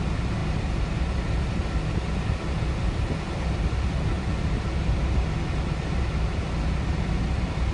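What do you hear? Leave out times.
Steady low rumble of a PACCAR MX13 inline-six diesel idling in a 2015 Kenworth T680, heard from inside the cab.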